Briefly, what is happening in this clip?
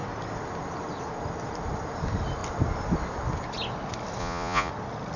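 A crow pecking at food in a birdbath.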